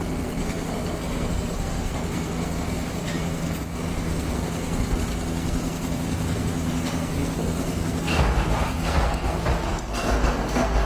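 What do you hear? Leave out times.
Workshop nut-tapping machine running with a steady motor hum.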